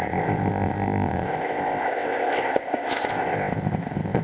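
Steady drone of a boat engine under low wind rumble on the microphone, with a few light clicks around the middle.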